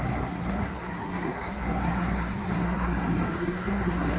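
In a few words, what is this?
truck engine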